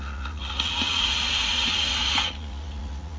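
A long drag on an e-cigarette: a steady airy hiss of air and vapour drawn through the device for about two and a half seconds, louder in its second half, then cutting off.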